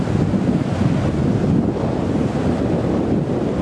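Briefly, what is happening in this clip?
Storm-surge waves breaking over a sea wall and sweeping across a flooded promenade: a continuous, loud rush of surf and churning foam, with wind buffeting the microphone.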